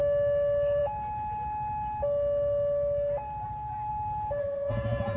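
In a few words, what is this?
level-crossing siren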